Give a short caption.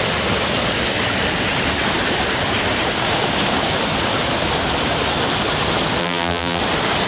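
Small mountain waterfall and stream rushing over rocks: a steady hiss of falling and running water.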